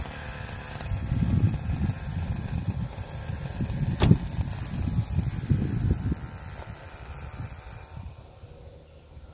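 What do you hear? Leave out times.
Small two-stroke engine of a Blade GP 767 backpack power sprayer running steadily.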